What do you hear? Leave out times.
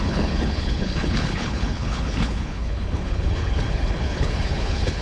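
Freight train of tank cars and boxcars rolling past close by: a steady heavy rumble of wheels on rail with occasional sharp clanks.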